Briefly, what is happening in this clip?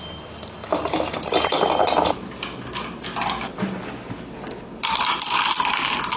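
Ice and a glass drinking jar being handled, clinking and rattling in several separate bursts.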